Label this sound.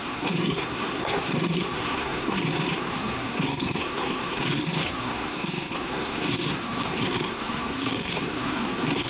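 cat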